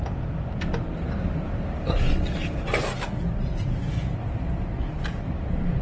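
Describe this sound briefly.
Small parts and tools being handled while working on a scanner: irregular clicks and light knocks over a steady low hum.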